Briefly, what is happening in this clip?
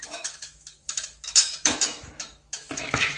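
Aluminium kadai with a perforated metal ladle in it clattering as it is handled and set on a gas stove burner.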